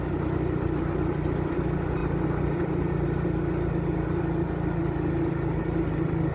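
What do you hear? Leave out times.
Motorcycle engine running steadily while riding, with road noise.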